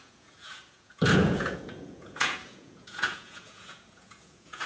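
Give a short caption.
Metal kitchen utensils clinking and knocking as a steel chakli press is handled, loaded with dough and closed.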